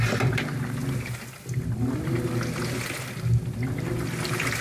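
LG top-load washer agitating a large load in shallow water: its motor hums and whines up and then down in pitch with each wash stroke, about every second and a half, over water sloshing and clothes churning. A couple of sharp clicks about half a second in are the loudest moment.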